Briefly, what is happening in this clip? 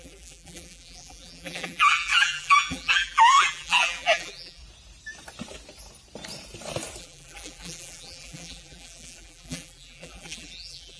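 Young Asian elephant squeaking happily in two bursts of rapid, high-pitched squeaks.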